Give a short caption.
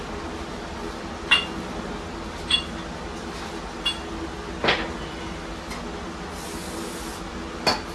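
Metal tools and parts clinking as they are picked through by hand, about six sharp, ringing clinks spread irregularly over the stretch, over a steady low hum.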